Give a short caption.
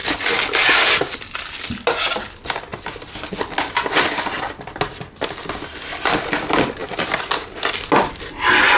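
Cardboard box being opened by hand: flaps pulled apart with sharp tearing and rustling.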